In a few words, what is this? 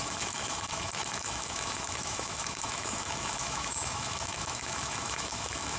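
turkey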